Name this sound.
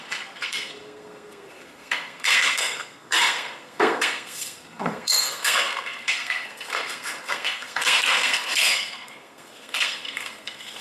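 bicycle parts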